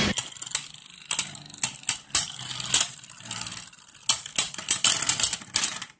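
Beyblade Burst spinning tops, Wyvron and Spryzen, clashing in a plastic stadium: a rapid, irregular run of sharp plastic-and-metal clicks and clacks over a faint rattle as the tops grind against each other. The sound cuts off abruptly near the end.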